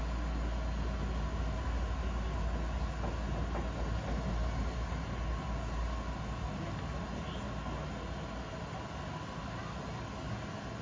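Keihan 1000 series electric train running, heard from inside its cab: a steady low rumble of wheels on rail with a faint steady hum above it, easing off a little about halfway through.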